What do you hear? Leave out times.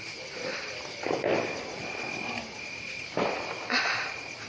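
Several sharp bangs of Diwali firecrackers.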